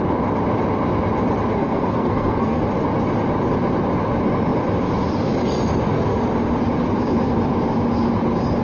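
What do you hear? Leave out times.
JR East 701-series electric train running along the track, heard from inside the car: a steady rumble of wheels on rails with clickety-clack from the rail joints.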